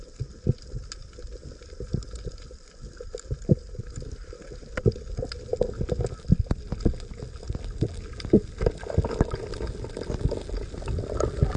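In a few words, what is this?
water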